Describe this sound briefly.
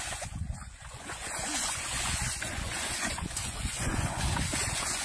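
Steady rushing noise of wind buffeting the microphone, with water splashing as water buffalo wade through shallow floodwater.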